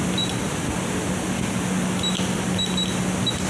Sound effects > Other mechanisms, engines, machines
Punching a code into a parcel machine, taking out the package and shutting the door. Recorded with my phone.
beep, close, open